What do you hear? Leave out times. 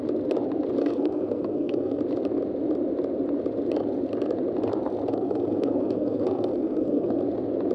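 Steady driving noise inside a moving car's cabin, with light clicks and rattles scattered throughout.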